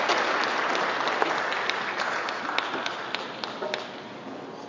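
Audience applauding, a dense patter of clapping with single claps standing out, slowly dying down.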